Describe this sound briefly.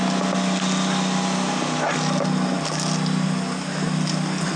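A steady low hum.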